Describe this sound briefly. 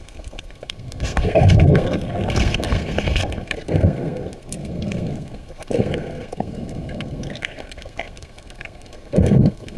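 Underwater sound heard through a submerged camera: water movement and gurgling with scattered clicks and knocks from the spearfisher's speargun and gear.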